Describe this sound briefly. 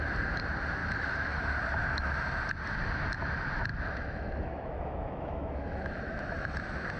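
Muddy floodwater rushing and churning into a partly cleared curbside storm drain. Low wind rumble on the microphone runs under it.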